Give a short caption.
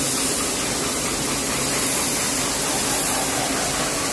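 Steady droning hum and hiss, with a few short sharp knocks of plywood sheets being handled.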